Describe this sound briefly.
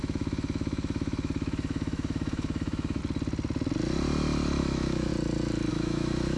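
Dirt bike engine heard from on board: it idles.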